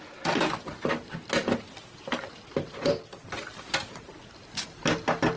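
Irregular clicks, taps and light scrapes of an MSI GeForce GTX 950 graphics card being handled and fitted into a PCI Express x16 slot in an open workstation case.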